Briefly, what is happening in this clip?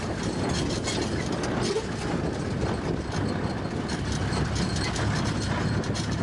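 Off-road vehicle driving along a rough bush track, heard from on board: the engine rumbles steadily under a constant clatter and rattling from the body over the bumps.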